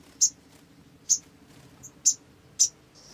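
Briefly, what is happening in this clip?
Olive-backed sunbird calling.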